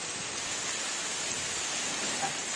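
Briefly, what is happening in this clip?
Heavy rain falling, a steady hiss of rain on roofs and wet ground. It breaks off briefly at three cuts.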